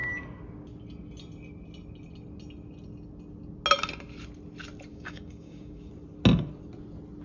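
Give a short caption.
Kitchen handling sounds of a stainless steel water bottle and an electric kettle.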